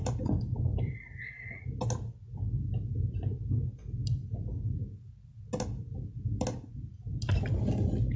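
Computer mouse clicks: about six sharp, single clicks at irregular intervals, two close together at the start, over a low steady background hum.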